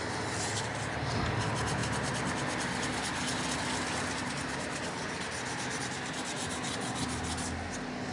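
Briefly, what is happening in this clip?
Alcohol-dampened tissue paper rubbing and scrubbing across a laptop CPU die, wiping off old thermal paste in a continuous rasping friction sound.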